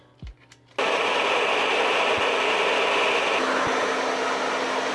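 Hand-held hair dryer switched on about a second in and blowing steadily: a loud rushing hiss over a low hum. The upper part of the hiss eases a little about two and a half seconds later.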